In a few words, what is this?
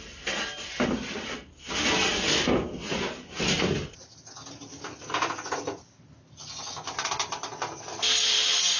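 power tool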